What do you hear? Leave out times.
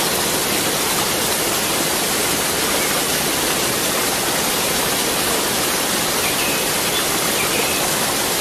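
Waterfall, a steady, even rush of falling water, with a few faint bird chirps above it.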